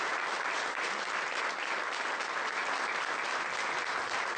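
A group of people applauding: many hands clapping together in a steady patter.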